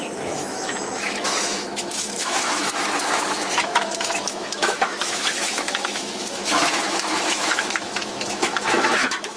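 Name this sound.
frying food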